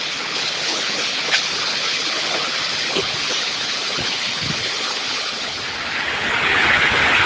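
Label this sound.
running water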